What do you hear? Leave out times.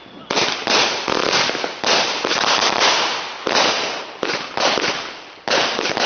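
Consumer multi-shot firework cake firing aerial shells in quick succession.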